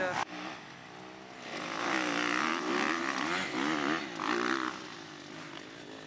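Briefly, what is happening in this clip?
Motocross dirt bike engine revving up and down as it rides past, its pitch rising and falling repeatedly.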